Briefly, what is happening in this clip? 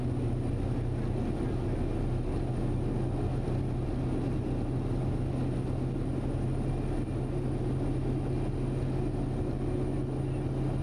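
Pilatus PC-6 Porter's turboprop engine and propeller droning steadily in flight, heard inside the cockpit as a constant low hum under a dense rush of noise.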